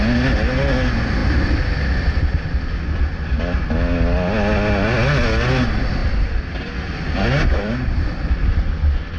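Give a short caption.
Motocross bike engine, heard from on board while racing, revving up and dropping back again and again as the rider works through the track, with constant low wind noise on the microphone.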